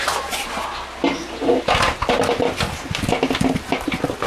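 Steamed sweet potato chunks tumbling out of a metal steamer tray into a metal basin: a quick, irregular run of soft thuds and clatter. There is a single sharp metal knock about a second in.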